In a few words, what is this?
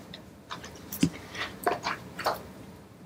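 stylus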